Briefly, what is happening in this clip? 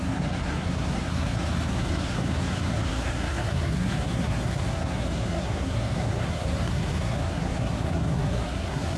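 A motor running steadily, with a low pulsing hum under an even hiss that holds level throughout.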